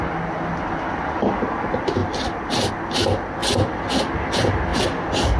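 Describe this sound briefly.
Plastic blade base of a personal blender being screwed onto its cup: a quick run of light plastic clicks.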